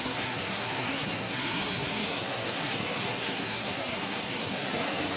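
Machinery of a breakfast-cereal processing line running, making a steady, even rushing noise with no breaks.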